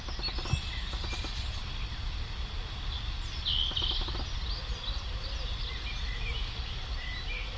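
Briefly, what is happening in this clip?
Small songbirds chirping and warbling.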